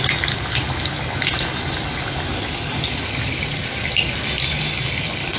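Medu vada (urad dal fritters) deep-frying in hot oil: a steady sizzle with scattered small crackles.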